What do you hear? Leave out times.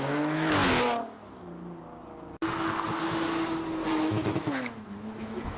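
A car engine accelerating hard.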